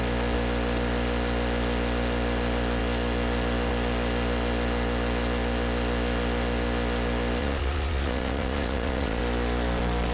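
Loud, steady electrical buzz made of many fixed hum tones, the kind of interference noise an analog FPV goggle DVR records on its audio track; it wavers briefly about eight seconds in and shifts slightly near the end.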